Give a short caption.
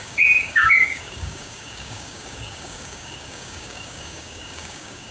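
Sooty-headed bulbul (trucukan) singing loud, quick runs of short whistled notes.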